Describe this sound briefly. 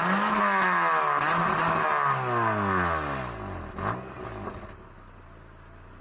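Toyota Paseo's 1.5-litre 16-valve 5E-FE four-cylinder engine idling through a busted, holed exhaust.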